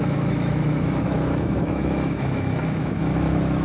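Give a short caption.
Yamaha MT-15 motorcycle's single-cylinder engine running steadily under way, with wind noise on the helmet-mounted microphone.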